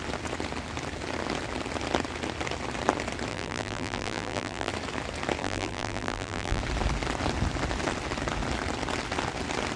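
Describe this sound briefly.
Heavy rain pouring onto a wet concrete court and standing water, a dense, steady patter of drops.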